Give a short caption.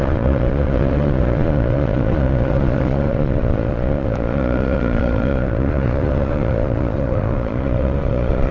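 Motorcycle being ridden at about 50–60 km/h: its engine runs steadily under a loud rush of riding noise on the helmet microphone. The engine note shifts a few times as the throttle changes.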